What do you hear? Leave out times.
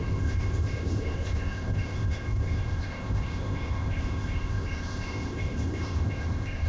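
Freight train passing with a steady heavy low rumble.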